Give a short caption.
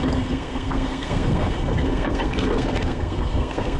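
Mountain bike ridden over a dirt trail: continuous rolling tyre noise and a steady buzz.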